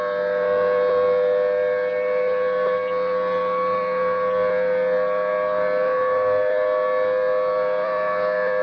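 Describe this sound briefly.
Federal Signal Thunderbolt 1000T outdoor warning siren sounding a steady two-tone wail at constant pitch during a test. The level swells and eases gently as the rotating horn sweeps past.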